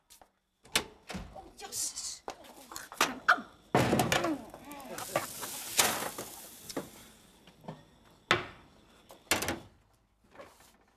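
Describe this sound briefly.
Scattered knocks and clunks from a door, footsteps and a metal saucepan handled on a gas stove.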